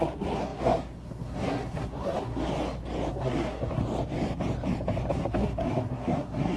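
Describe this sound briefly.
Microfiber terry towel rubbed hard back and forth over a car's carpet floor mat in quick, repeated scrubbing strokes, wiping the sprayed carpet cleaner and loosened grime out of the fibres.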